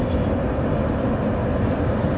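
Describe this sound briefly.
Steady low rumble of distant industrial machinery and city traffic, with no distinct knocks or calls standing out.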